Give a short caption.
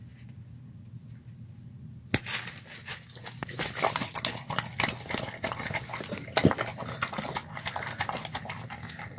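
A shar-pei–pit bull mix eating rice and beans from a plastic tub.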